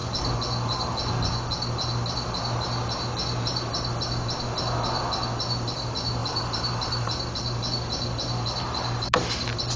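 Insects chirping steadily in an even rhythm of a few high pulses a second, over a low steady hum. A sharp click about nine seconds in is the loudest sound, followed by a couple of fainter clicks.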